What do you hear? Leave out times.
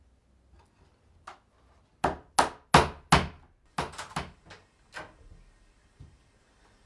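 A toilet flushes.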